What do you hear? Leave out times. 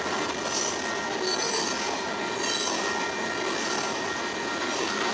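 Freight train of open-top coal cars rolling past close by: a steady, loud rumble and rattle of steel wheels on rail, with a faint, steady high wheel squeal running through it.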